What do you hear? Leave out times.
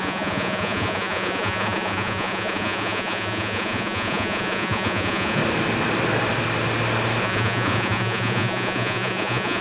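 Jet engines of a landing Boeing 777-300ER airliner.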